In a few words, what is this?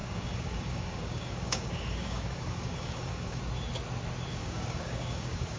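wire cutters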